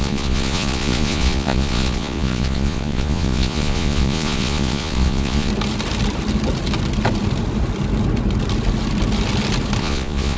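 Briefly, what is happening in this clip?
Steady low rumble of a car driving on a wet road, heard from inside the cabin, with a few faint ticks.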